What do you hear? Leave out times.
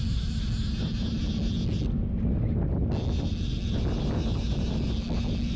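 Jet ski engine running under way, a steady low drone, with wind buffeting the microphone.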